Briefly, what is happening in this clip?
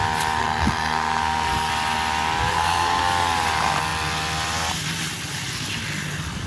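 Two-stroke backpack brush cutter running steadily at high revs while cutting grass.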